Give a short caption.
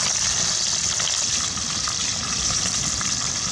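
Fish frying in hot oil: a steady sizzling hiss with fine crackles.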